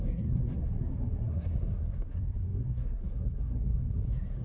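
Car driving, heard from inside the cabin: a steady low rumble of engine and tyre noise on the road.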